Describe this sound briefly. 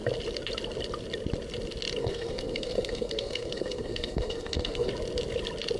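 Muffled underwater water noise heard through a submerged camera.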